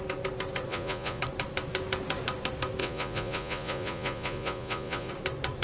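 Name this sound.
ticking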